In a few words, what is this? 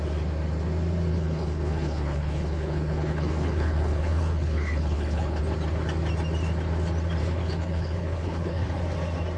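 bulldozer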